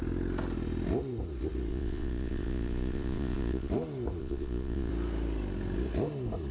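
BMW S1000RR inline-four sport-bike engine running at low speed, its pitch rising and falling three times as the throttle is opened and closed.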